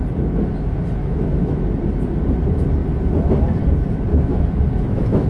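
Running noise of a moving passenger train heard from inside the carriage: a steady low rumble of wheels on the track, growing a little louder about three seconds in.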